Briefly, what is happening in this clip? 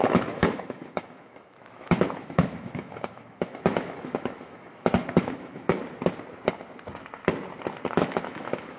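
Fireworks going off in many places at once: a dense, overlapping stream of bangs, pops and crackling, some louder than others.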